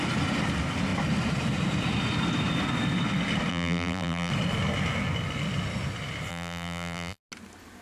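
Train of passenger coaches rolling past at close range: a steady rumble of wheels on rail with a few faint clicks over rail joints, easing off near the end. About seven seconds in it cuts off suddenly to a much quieter, even background hiss.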